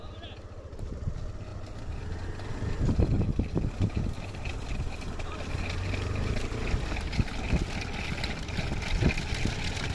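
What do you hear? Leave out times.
A motorcycle engine running steadily.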